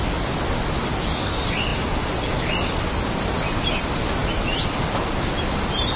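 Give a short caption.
Steady rain hiss with birds chirping over it.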